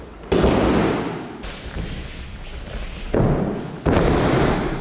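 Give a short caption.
Judoka being thrown onto tatami mats: several heavy thuds with the slap of break-falls.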